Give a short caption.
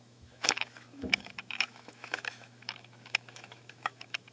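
Handling noise from a handheld camcorder being moved about.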